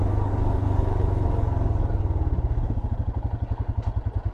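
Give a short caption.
Motorcycle running steadily while being ridden along a road.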